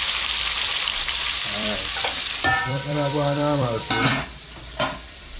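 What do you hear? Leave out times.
Lionfish pieces sizzling loudly as they fry in a wide metal pan.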